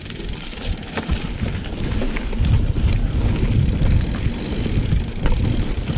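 GT Aggressor Pro mountain bike riding fast down a dirt singletrack: tyres rolling over packed dirt and leaves, wind rumbling on the camera microphone, and scattered clicks and rattles from the bike. The rumble gets louder about two and a half seconds in as the pace picks up.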